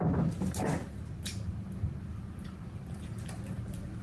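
An English bulldog makes two short, loud noises, the first about a quarter of a second in and the second just under a second in, while it begs for and takes a treat. These are followed by faint licking and mouth clicks.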